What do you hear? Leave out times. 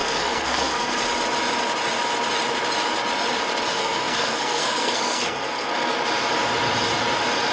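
EM Smart Basic 1 20 W galvo fibre laser engraving a metal business card: a steady hiss with a constant whine.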